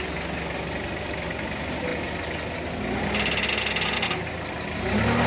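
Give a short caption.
A vehicle engine idling steadily.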